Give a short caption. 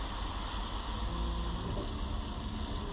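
Tracked excavator's diesel engine and hydraulics running steadily under work, with a hiss over a low rumble.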